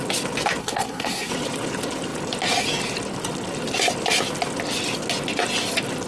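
A spoon scraping and knocking inside a plastic sour cream container as the sour cream is scooped out into the pot: a scattering of short, sharp clicks and taps at irregular intervals, over a faint steady sizzle from the pot.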